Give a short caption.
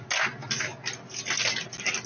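Black plastic wrapping crinkling and tearing in irregular bursts as it is pulled off a stack of graded trading-card slabs by hand.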